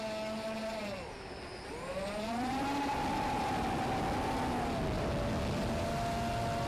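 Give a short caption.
FPV racing quadcopter's brushless motors and propellers whining, the pitch rising and falling as the throttle changes.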